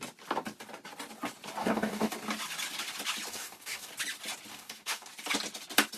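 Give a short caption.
Interlocking foam floor tiles being laid down and pressed into place by hand: a quiet, irregular run of soft scuffs, taps and rustles.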